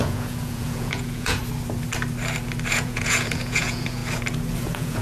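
Soft clicks, taps and light scraping of plastic and metal parts as a screw is turned into the trimmer's handle clamp with an L-shaped Torx key, with one sharper click about one and a half seconds in.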